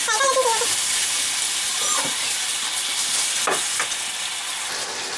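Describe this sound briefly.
Raw beef mince frying in hot oil with fried onions in a steel pot, a steady sizzle as it is stirred with a wooden spoon.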